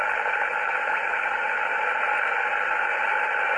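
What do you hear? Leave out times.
Kenwood TS-530S HF transceiver's receiver hissing with band noise through its speaker as it is tuned across the 7 MHz band; no station comes through.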